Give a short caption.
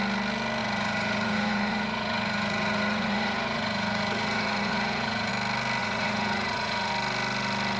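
Proxxon electric scroll saw running and cutting through 9 mm plywood, a steady hum with several tones.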